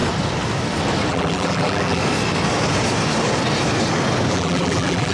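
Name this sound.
steam train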